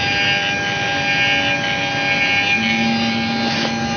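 Stepper motor driving a ball-screw linear stage open loop, the carriage travelling along the screw: a steady electrical whine made of several fixed tones, with a lower tone joining about three seconds in.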